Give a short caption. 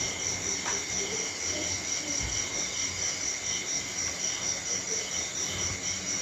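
Crickets chirping in a steady, rapidly pulsing high trill.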